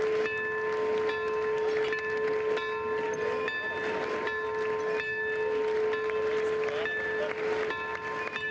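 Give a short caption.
Bell-like ringing, several steady pitches held together, with short clicks scattered through it.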